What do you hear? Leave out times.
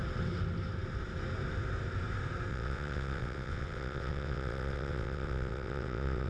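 Motorcycles riding in a group on a highway, heard from a camera on one of the moving bikes: a steady rush of engine and wind noise on the microphone, with engine notes rising and falling now and then as the bikes speed up and slow down.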